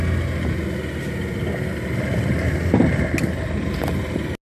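A small boat's motor runs with a steady low hum that fades about half a second in, leaving an even rushing noise of the boat moving through water. The sound breaks off abruptly near the end.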